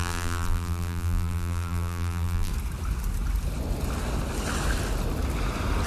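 Wind buffeting the microphone with a steady low rumble, over the wash of surf.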